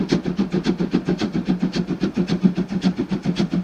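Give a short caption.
DB class 50 steam locomotive working hard upgrade at slow speed with a heavy freight train, its exhaust beating in a fast, even rhythm and growing louder as it approaches.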